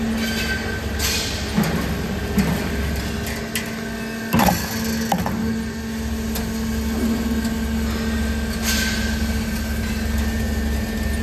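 Roll forming machine running: a steady motor hum with a constant whine as a metal strip feeds through the roller stands, broken by a few sharp metallic knocks.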